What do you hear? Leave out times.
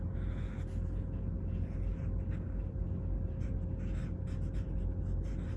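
Marker pen strokes scratching across sketchbook paper, in short irregular strokes, over a steady low hum.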